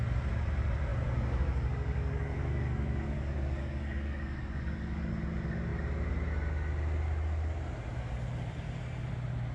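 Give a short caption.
Diesel engines of big-rig semi trucks rumbling as a line of them drives past one after another.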